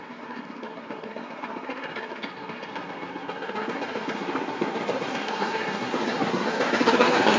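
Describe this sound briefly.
LMS Black Five two-cylinder 4-6-0 steam locomotive and its train running through a station at speed.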